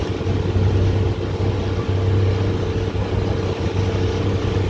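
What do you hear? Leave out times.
Motorboat engine running steadily at cruising speed: a constant low hum that holds one pitch, with no throttle changes.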